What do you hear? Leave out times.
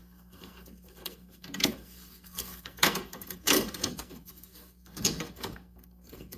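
Irregular knocks and clicks of metal and plastic parts being handled as an aluminium front cross member is set in place over a car's radiator fan shroud.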